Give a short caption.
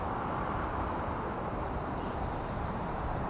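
Steady street traffic noise, with a city transit bus approaching among passing cars.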